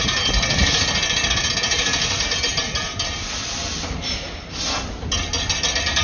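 Stockton Flyer steam-train sculpture's show: a continuous rapid mechanical rattle and clatter, with two bursts of steam hiss, one about half a second in and a longer one around four and a half seconds in.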